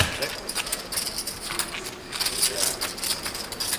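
Clay poker chips clicking again and again as players handle and riffle their stacks, over faint murmured voices at the table.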